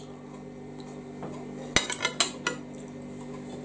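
A metal fork mixing food in a dish, with a few sharp clinks against the dish about halfway through. A steady low buzz from a freezer runs underneath.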